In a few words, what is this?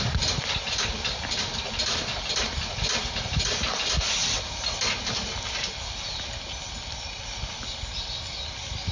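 handling noise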